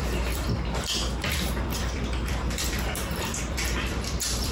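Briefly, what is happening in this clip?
Several people eating: quiet wet chewing and mouth smacks, with scattered small clicks, over a steady low hum.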